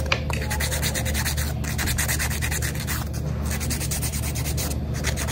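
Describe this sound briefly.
Emery board filing a fingernail: a faint, steady rasping of quick back-and-forth strokes, shortening the natural nail.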